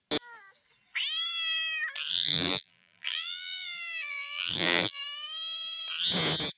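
Parakeet calling: about four drawn-out, wavering calls, each one breaking into a short harsh screech.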